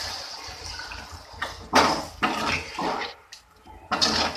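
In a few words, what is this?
pouring liquid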